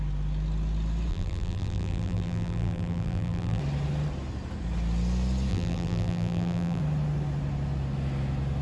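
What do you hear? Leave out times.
Tractor-trailer's diesel engine heard from inside the cab, running under load as the truck climbs a grade.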